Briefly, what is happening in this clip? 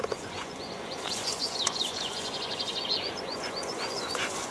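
Border collies playing: panting.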